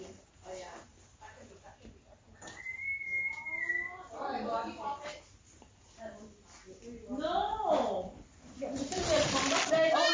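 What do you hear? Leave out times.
Indistinct chatter of children and adults.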